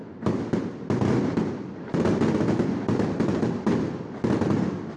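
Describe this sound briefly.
Aerial fireworks display.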